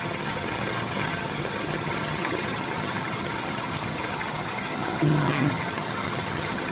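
Minced beef keema simmering in a steel pot, a steady bubbling hiss, while a cup of cooking oil is poured in. A single knock about five seconds in.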